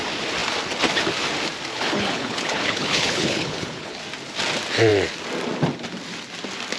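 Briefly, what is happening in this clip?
Black plastic garbage bags rustling and crinkling as they are rummaged through and pulled open, with occasional sharper clicks and knocks from items shifting among them.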